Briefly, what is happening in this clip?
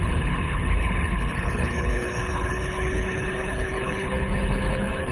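Porsche 911 GT3 Cup race car's flat-six engine at racing speed, heard from inside the cockpit, its note stepping up and down in pitch several times as it changes gear.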